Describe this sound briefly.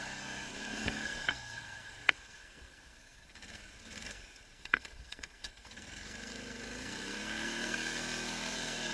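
ATV engine running on a rocky dirt trail.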